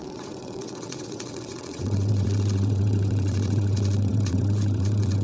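Spin motor of a Sharp Aqua Magic twin-tub washing machine, cutting back in abruptly about one and a half seconds in after a pause and then humming steadily. The spin section is sitting out of true, which the technician puts down to the motor mounting not being straight.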